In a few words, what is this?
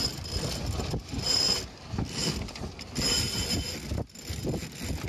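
winch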